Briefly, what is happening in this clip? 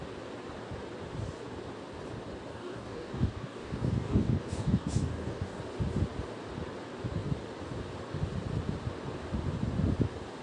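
A cloth being wiped across a whiteboard.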